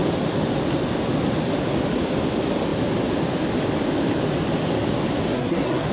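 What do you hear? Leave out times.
Steady rush of whitewater pouring over rocks from a spillway into a creek pool, an unbroken, even roar of moving water.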